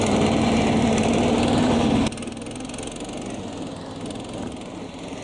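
Snowdog Sport B13 MER track sled's small gasoline engine running steadily as it drives, close and loud at first. About two seconds in the level drops abruptly, and the engine goes on fainter and more distant.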